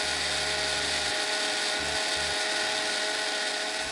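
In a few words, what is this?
blender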